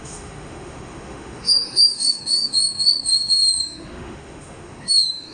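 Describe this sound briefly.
African grey parrot whistling.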